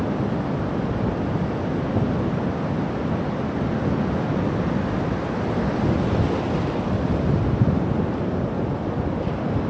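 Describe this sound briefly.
Surf washing and breaking along a beach, a steady rush of water with wind buffeting the microphone. It swells louder a few times as waves break.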